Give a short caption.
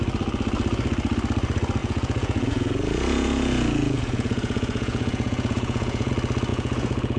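GasGas 350 dirt bike's single-cylinder four-stroke engine running steadily under throttle on a rough trail.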